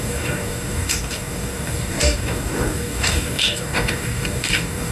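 Scattered small metallic clicks and taps of an Olsson Ruby nozzle being worked by hand against the Prusa i3 MK3S hot end's heater block, trying to start its threads, over a faint steady hum. The clicks come at irregular intervals, about eight or nine in all.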